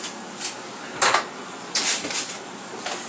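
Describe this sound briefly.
Handling sounds at a countertop microwave: scattered clicks and knocks as its door is opened, and short hissing bursts from a trigger spray bottle of all-purpose cleaner being sprayed and wiped.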